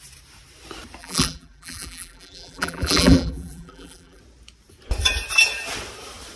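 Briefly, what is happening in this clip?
Small plastic clicks and knocks of a Keurig single-serve coffee maker being handled: a pod picked out of a basket.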